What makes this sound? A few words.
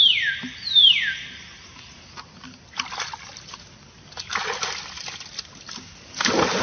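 water splashing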